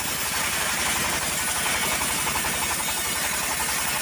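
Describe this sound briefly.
Homemade bandsaw mill running steadily while its blade saws lengthwise through a teak log: a continuous machine drone with the noise of the cut over it.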